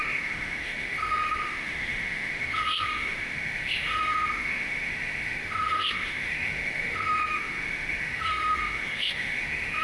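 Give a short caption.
Nature ambience: a steady high-pitched insect chorus.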